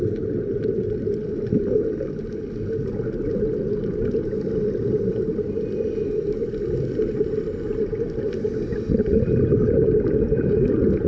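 Underwater reef ambience: a steady, muffled low rumble with faint scattered clicks.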